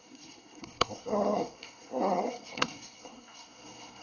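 Cairn terriers play-fighting, with two short growls about a second apart. A sharp click comes just before the first growl, and another follows the second.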